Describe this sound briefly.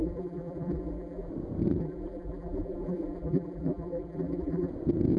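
Shallow ocean surf washing and sloshing close to the microphone, with wind rumbling on it.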